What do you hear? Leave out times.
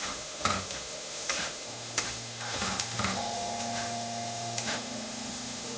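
A spatula stirring and scraping sliced onions around a nonstick frying pan, with irregular scrapes and taps against the pan over the steady sizzle of the onions frying in oil.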